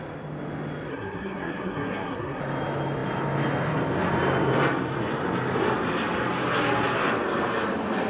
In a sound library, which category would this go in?
Sound effects > Other mechanisms, engines, machines